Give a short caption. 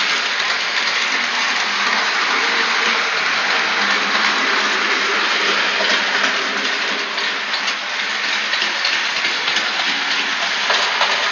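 A model train running around the layout.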